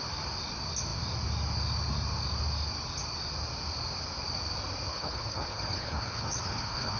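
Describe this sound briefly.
Crickets chirring in a steady, even high trill.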